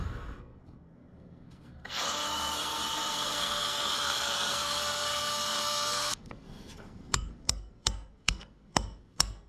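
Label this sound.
drill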